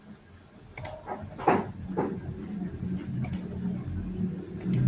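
A few sharp double clicks of a computer mouse, spaced a second or more apart, with a brief rustle about two seconds in over a faint low background hum.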